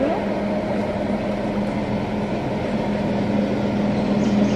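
Steady mechanical drone with a low, constant hum, growing a little louder near the end.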